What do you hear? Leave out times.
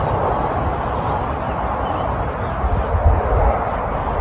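Riverbank ambience: a steady rushing noise with a low rumble beneath it and a few faint bird calls.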